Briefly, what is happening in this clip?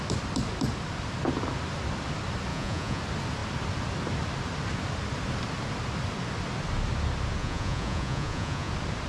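A steady rushing noise.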